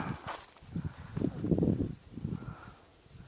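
Irregular footsteps on a rocky, snow-patched trail, quietening in the last second.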